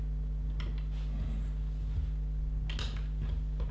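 Small plastic LEGO bricks clicking as pieces are picked from a loose pile and pressed onto a model: a few scattered short clicks, the sharpest about three seconds in. A steady low hum runs underneath.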